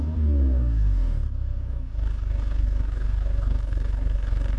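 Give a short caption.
Mazda MX-5 ND four-cylinder engine through an Ulter-Sport centre-exit sports exhaust with an electric bypass valve, heard at the tailpipes.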